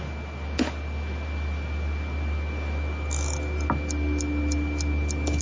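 Soft, evenly spaced ticking like a clock, growing regular in the second half, over a steady low hum and a thin high tone. A few scattered clicks come earlier.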